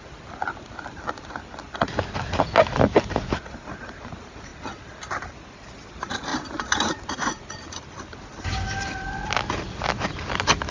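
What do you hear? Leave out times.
A narrow metal hand trowel digging into dry, stony soil around garlic plants: repeated short scrapes and crunches of the blade against earth and grit.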